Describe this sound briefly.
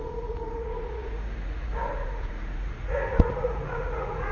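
An animal's calls.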